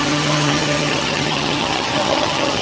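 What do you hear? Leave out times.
Shallow stream water running steadily over rocks, an even rushing wash.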